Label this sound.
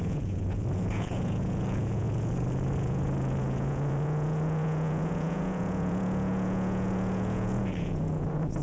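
car engine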